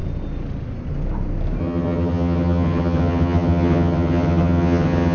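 Volvo B7TL double-decker bus's 7-litre six-cylinder diesel engine heard from the upper deck, pulling away and gaining revs, its pitch rising and growing louder from about one and a half seconds in. The whine of the engine cooling fan runs with it, the 'hoover' sound these buses are known for.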